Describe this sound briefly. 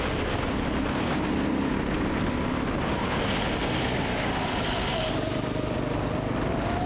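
Go-kart engine heard onboard while lapping, its pitch rising and falling again and again as the kart accelerates and slows through the corners.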